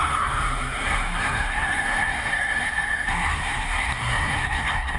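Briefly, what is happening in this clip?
Onboard sound of a 2012 Zero S ZF9 electric motorcycle racing.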